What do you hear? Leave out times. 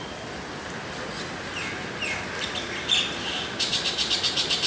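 Birds chirping: short high chirps and quick falling calls.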